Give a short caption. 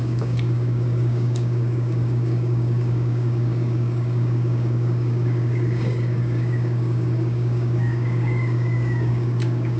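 A loud, steady low hum that does not change.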